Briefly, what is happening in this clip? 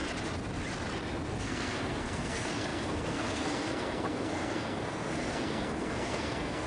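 Double-stack intermodal freight cars rolling past close by.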